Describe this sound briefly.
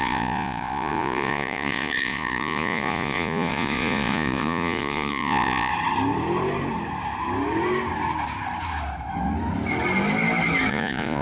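Pickup truck doing donuts.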